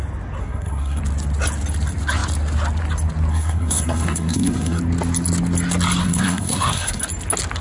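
Two dogs play-fighting at close quarters, making short, sharp noises in quick succession from about one and a half seconds in. A steady low hum runs through the middle of it.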